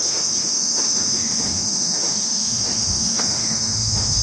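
Steady high-pitched insect chirring, unbroken throughout, over a faint low background rumble.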